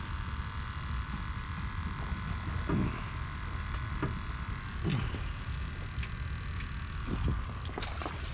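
A steady mechanical hum over a low rumble, with three short falling tones and a few faint clicks.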